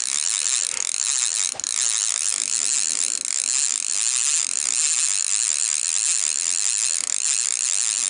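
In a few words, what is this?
fishing reel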